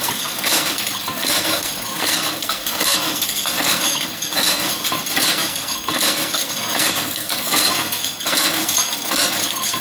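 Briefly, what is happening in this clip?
Wire-fed cold-heading machines for screws and bolts running in production, each stroke of the ram giving a sharp metallic clank in an even, rapid rhythm over a steady mechanical hum.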